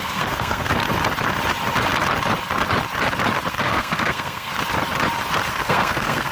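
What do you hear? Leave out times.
Road and engine noise of a moving bus, overlaid with wind buffeting the microphone, which is held out of the bus's window.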